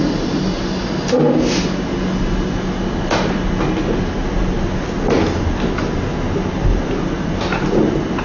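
Knocks and clicks of metal rods and acrylic panels being handled and fitted together on a table: four or five separate knocks, the loudest about a second in, over a steady low hum.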